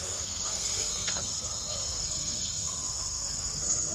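Steady high-pitched chorus of forest insects, with a brief sharp chirp about three and a half seconds in.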